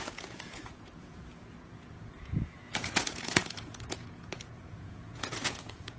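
Plastic snack bags crinkling in several short spells as a hand tugs at them and a cat paws and clutches them, with a soft thump about two and a half seconds in.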